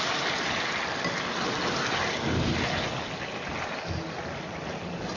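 Raw chicken pieces sizzling in hot oil in a frying pan as they are stirred and turned with a slotted spatula. The hiss of the frying slowly dies down.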